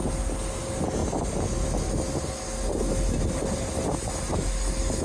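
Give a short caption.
Wind gusting irregularly on the microphone on a ferry's open deck, over the ship's steady low engine rumble and a thin steady hum.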